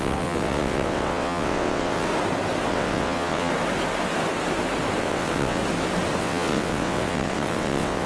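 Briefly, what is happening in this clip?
Steady rushing of sea surf.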